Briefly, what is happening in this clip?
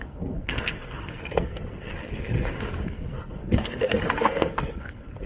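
Canyon Neuron 6 full-suspension mountain bike rolling fast along a dirt singletrack: a steady rumble of tyres on packed dirt, broken by frequent sharp clacks and rattles from the bike jolting over the trail.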